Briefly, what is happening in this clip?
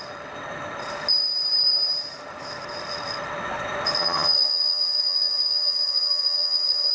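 A manual metal lathe cutting a steel workpiece, the cutting tool giving a steady high-pitched squeal over the lower whine of the running lathe.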